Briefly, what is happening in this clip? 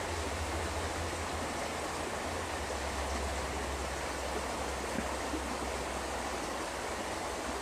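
Alpine mountain creek rushing steadily.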